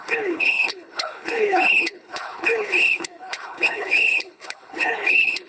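Mikoshi bearers shouting a rhythmic chant in unison as they carry a portable shrine, a falling-pitch call about once a second. Sharp clicks come between the calls.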